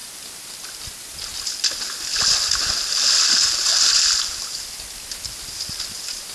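Bull elk thrashing his head and antlers in a muddy wallow: a burst of splashing and slopping mud about two seconds long, starting a little over two seconds in, with a few lighter splashes around it.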